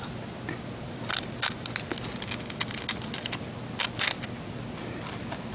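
Rabbit biting and chewing crunchy toast: a quick run of sharp crunches that starts about one and a half seconds in and stops about three seconds later.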